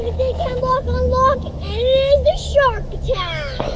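A young child's voice making wordless sounds that rise and fall in pitch, over a steady low background rumble.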